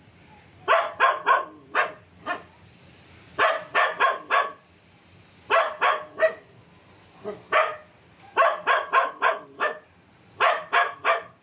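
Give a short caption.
A dog barking in quick runs of three to five barks.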